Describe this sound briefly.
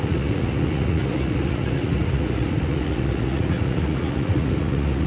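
Jet airliner cabin noise in flight: the steady low rumble of the engines and rushing airflow, heard from a window seat over the wing, with no change in level.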